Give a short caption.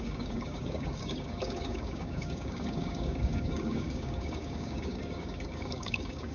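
Water welling up from a pump underneath through the pebbles of a glazed bird-bath water feature, trickling and dripping steadily as the bowl fills toward the rim.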